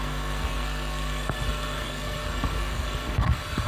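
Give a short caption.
Steady electrical mains hum with many overtones.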